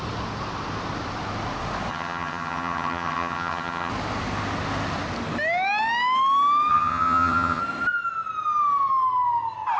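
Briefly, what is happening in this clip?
Road traffic noise with a couple of brief high chirps.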